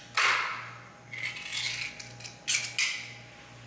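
Clinks and rattles of a cat's food and dish being handled: about five separate sharp knocks with short ringing tails, the strongest about a third of a second in, over a faint steady hum.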